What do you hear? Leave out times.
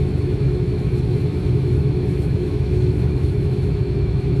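Airliner's jet engines running steadily at low power, heard inside the cabin as a deep rumble with a steady whine.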